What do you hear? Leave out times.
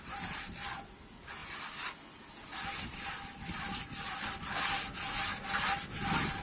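Plastering trowel scraping and rubbing wet texture plaster across a wall in repeated short strokes.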